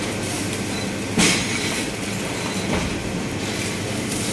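Automatic oil pouch filling and sealing machine running with a steady mechanical hum. A sharp clack comes about one and a half seconds in, and a weaker one about three seconds in.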